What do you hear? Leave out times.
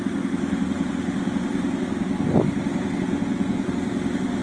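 Tour boat's engine running with a steady low drone while under way.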